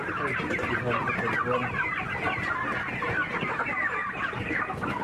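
A flock of chickens clucking, many birds calling over one another in a dense, continuous chatter as they crowd in to be fed.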